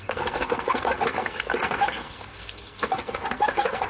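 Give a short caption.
Torque converter being turned and pushed by hand onto the transmission, scraping and clicking against the input shaft and pump as it works its way in to seat in the pump drive.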